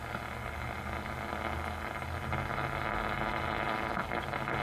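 1937 Philco 37-630 tube radio hissing with static from its loudspeaker as the tuning knob is turned between stations, over a low steady hum. A few short crackles come in near the end as a signal starts to appear.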